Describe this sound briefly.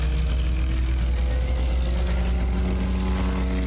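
Propeller-driven aerobatic light aircraft flying a smoke-trailing display, its piston engine droning steadily with a heavy low rumble.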